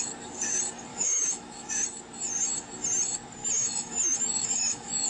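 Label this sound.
wren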